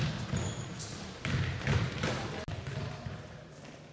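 Futsal balls being kicked, caught and bouncing on a sports-hall floor: several separate thuds that echo in the hall, with voices in the background.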